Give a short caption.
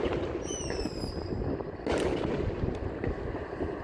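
Fireworks going off at a distance.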